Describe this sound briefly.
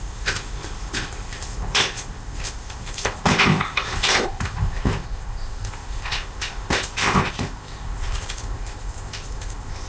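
Scattered knocks, bumps and scrapes of a concrete lintel being lifted and shuffled into a door opening in a block wall.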